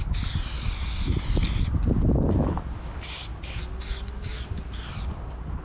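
Aerosol spray paint can hissing: one continuous spray of about two seconds, then a run of short spurts as a train car's side is filled in with paint. Between them comes a brief louder low rumble, over a steady low rumble throughout.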